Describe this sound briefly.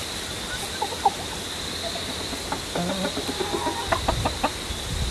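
A small flock of chickens clucking quietly as they come out to forage.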